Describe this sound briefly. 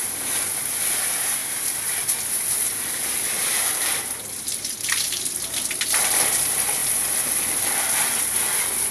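Water from a garden hose spraying onto the plastic mesh filter screen of a split air conditioner, rinsing the dust off.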